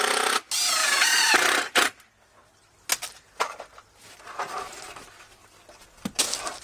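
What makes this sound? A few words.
cordless drill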